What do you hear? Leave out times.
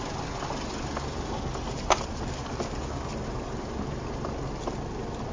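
Vehicle engine running at low speed, heard from inside the cabin as a steady low hum, while the tyres crackle and tick over a rough dirt track strewn with dry debris.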